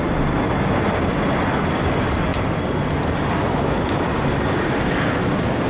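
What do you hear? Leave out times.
Steady rushing noise with no voices, of even loudness, with a few faint ticks.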